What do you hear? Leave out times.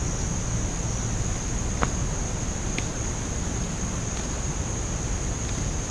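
A steady, high-pitched drone of chirring insects in the woods, unbroken throughout. A few faint clicks sound through it.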